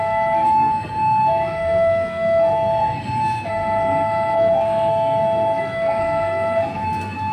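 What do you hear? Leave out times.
Railway level-crossing warning alarm sounding, a two-tone signal switching back and forth between a higher and a lower note, over a low background rumble.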